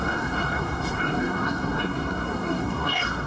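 A flock of geese in flight honking: a continuous chorus of fainter calls, with a loud single honk right at the start and another about three seconds in.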